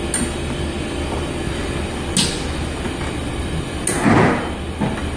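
Hands working the front-panel controls of a Valleylab electrosurgical generator and Force Argon II unit: a few scattered sharp clicks and one louder knock near the middle, over a steady low hum.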